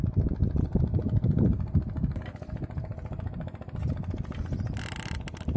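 A boat engine running with a low, uneven rumble, and a short hiss about five seconds in.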